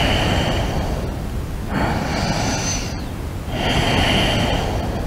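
Ujjayi breathing: slow breaths drawn through a narrowed throat, giving a faint, soft hiss. There are about three breath strokes, each one to two seconds long, with short pauses between them.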